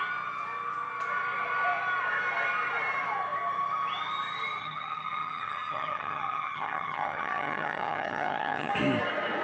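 A group of teenagers screaming and squealing together in celebration, many high voices overlapping in long, wavering held cries.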